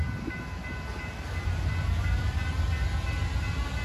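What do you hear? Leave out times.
Union Pacific diesel locomotives rolling slowly past at close range: a heavy low engine rumble with faint high whining tones on top.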